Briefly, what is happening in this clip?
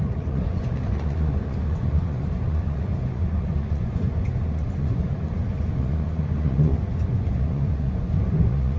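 Steady low rumble of a TEMU2000 Puyuma tilting electric multiple unit running at speed, heard inside the passenger cabin.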